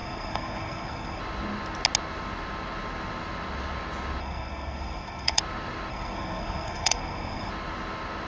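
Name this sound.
computer mouse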